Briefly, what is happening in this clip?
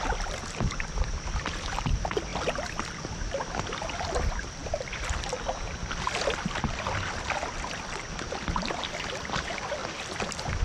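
High, fast-moving creek water rushing and splashing against an inflatable kayak as it moves downstream, with many small irregular slaps and splashes on the hull. A steady high-pitched tone sits over the water noise.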